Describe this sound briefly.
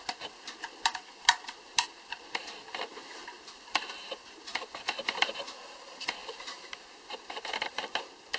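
Irregular light clicks and taps from a vintage tin-plate toy hovercraft being turned over in gloved hands, its thin metal body ticking and knocking lightly.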